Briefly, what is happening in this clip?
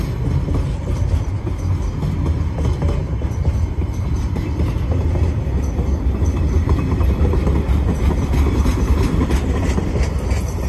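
Freight train of container and tank-container wagons passing close by: a loud, steady rumble of wheels on the rails with a constant clatter of rail joints.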